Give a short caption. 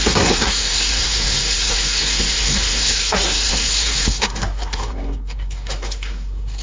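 Kitchen tap running steadily into a stainless-steel sink, with a few sharp knocks of things handled in the sink.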